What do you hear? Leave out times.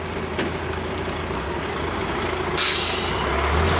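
Classic electromechanical level-crossing bell ringing continuously while the crossing's warning lights flash.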